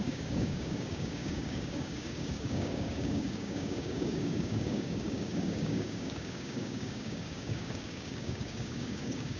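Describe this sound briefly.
Steady rain falling throughout.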